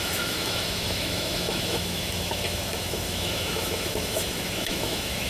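Small metal clicks of the throttle cable end being worked back onto the carburetor throttle linkage of a Yamaha 40 hp two-stroke outboard, with one sharp click about four and a half seconds in, over a faint steady hum.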